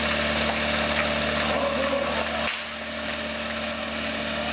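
Small engine of a portable fire-fighting pump idling steadily. About two and a half seconds in there is a brief sharp sound, and the low engine drone drops suddenly.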